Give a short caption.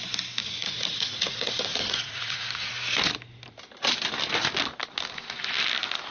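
Thin protective plastic film being peeled and crinkled off the aluminium case of a rack-mount Mac Pro, in uneven bursts.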